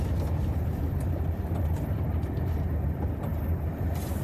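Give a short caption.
Car moving slowly over a rough gravel and dirt surface, heard from inside: a steady low rumble of engine and tyres, with scattered faint clicks.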